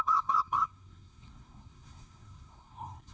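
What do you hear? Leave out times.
Zebra dove (perkutut) cooing.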